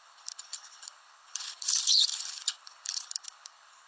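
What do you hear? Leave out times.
A Eurasian tree sparrow and a great tit pecking and rummaging in sunflower seeds on a feeder tray.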